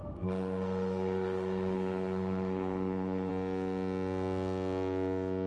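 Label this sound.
ship horn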